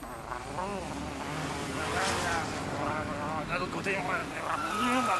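Sound of a bus driving off: a steady engine rumble with wavering, rising and falling pitches over it.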